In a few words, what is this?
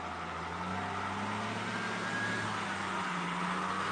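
wheel loader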